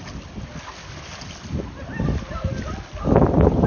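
Wind rumbling on the phone microphone, gusting louder about three seconds in.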